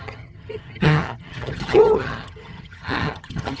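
A hooked fish thrashing at the water's surface beside the bank, with bursts of splashing about a second in and again near three seconds. A person's short exclamation is heard about two seconds in.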